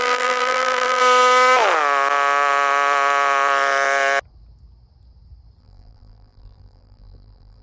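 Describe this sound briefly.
Woodland Mills HM126 bandsaw sawmill running, its engine and band blade cutting through a basswood burl with a loud steady whine. The pitch jumps and sags several times as the cut goes on, with a few sharp clicks.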